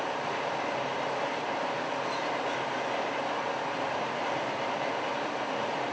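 Heavy industrial machinery running steadily: a dense, even noise with a few held tones, changing abruptly at the very end.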